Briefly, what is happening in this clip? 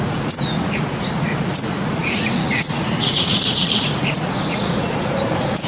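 Birds chirping.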